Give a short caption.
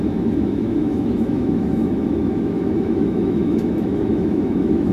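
Airliner cabin noise during taxi: the jet engines running at low thrust, a steady, even drone.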